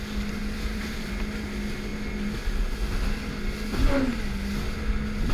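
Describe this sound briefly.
Jet ski engine running steadily at speed.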